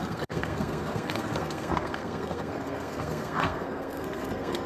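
Grated carrots and milk boiling in a pot over high heat: a steady bubbling hiss with a few short, faint pops.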